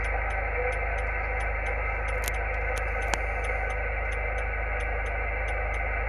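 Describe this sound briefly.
Icom IC-706 HF transceiver receiving on the 20-metre band in upper sideband: a steady hiss of band noise from its speaker, with the highs cut off by the receive filter and faint steady whistles of weak carriers in it.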